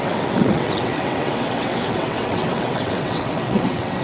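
Steady city street noise, an even wash of traffic sound with no single source standing out.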